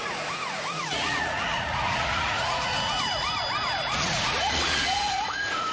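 Several emergency-vehicle sirens wailing at once, each rising and falling in quick half-second sweeps that overlap one another, with a low rumble underneath from about a second in. Near the end a siren winds up in a slower rising sweep.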